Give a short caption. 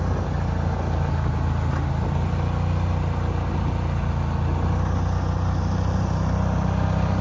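ATV engine running steadily on a dirt trail.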